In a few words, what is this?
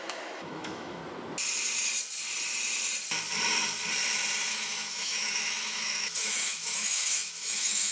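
belt grinder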